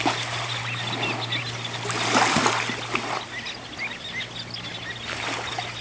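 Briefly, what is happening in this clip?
A mixed flock of sanderlings, dunlin, white-rumped and semipalmated sandpipers calling excitedly with many short, high chirps while feeding.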